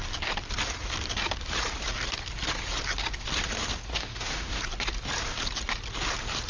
corn, Šturmovci, Slovenia - leftovers
playing with few dry corn stalks - leftovers on the edge of the field
30 September 2012, 16:30